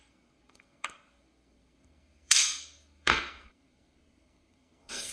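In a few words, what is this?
knife sharpener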